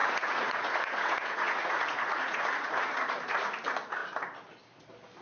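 A small seated audience applauding: steady hand-clapping that dies away about four seconds in.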